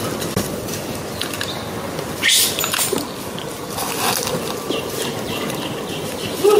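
Dry leaf litter rustling and crackling under small macaques moving about, loudest in one short crackle about two and a half seconds in, with a brief pitched call near the end.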